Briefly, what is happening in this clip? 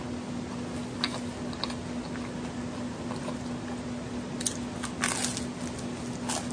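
Crisp bites and crunches of a large homemade chocolate and raisin cookie being eaten, a few faint crackles first.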